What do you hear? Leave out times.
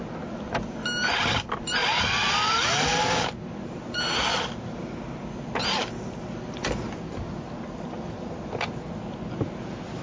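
Cordless electric screwdriver whirring in short runs, backing out the steering-column shroud screws, with clicks and knocks of the tool against the plastic trim.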